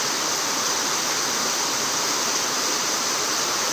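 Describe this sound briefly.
Steady, even outdoor background hiss with no speech, broken only by a faint click or two.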